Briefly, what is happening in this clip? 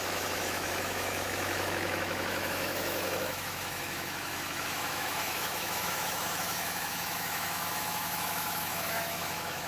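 Horizontal band resaw and its feed conveyor running under test, a steady loud machine hum with a strong low drone and several steady whining tones.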